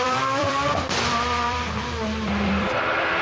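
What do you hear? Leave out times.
Renault Clio S1600 rally cars' high-revving 1.6-litre four-cylinder engines driven hard, the pitch climbing through each gear and dropping sharply at quick gear changes.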